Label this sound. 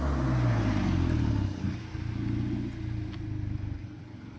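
car engine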